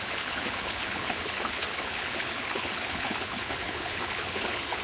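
Steady hissing noise with faint scattered ticks.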